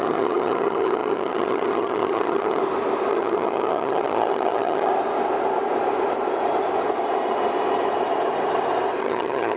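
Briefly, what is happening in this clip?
O scale model trains running on the layout.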